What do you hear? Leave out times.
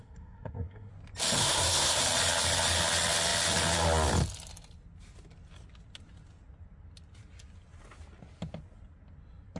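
Milwaukee cordless electric ratchet with an extension and socket whirring in three runs, a short one, a long one and a medium one, driving in the bolts of a lower dash trim panel. The long run winds down in pitch as the motor stops.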